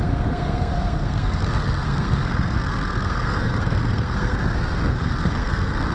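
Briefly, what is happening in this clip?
Radio-controlled SR22 trainer plane in flight, heard from its onboard camera: steady wind rush over the microphone with the motor and propeller droning underneath. The drone's pitch drifts up and down a few times.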